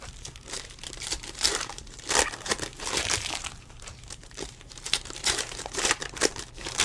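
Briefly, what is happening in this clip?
Foil trading-card pack wrappers (Panini Donruss Optic hobby packs) being torn open and crinkled by hand, the foil crackling in repeated irregular bursts throughout.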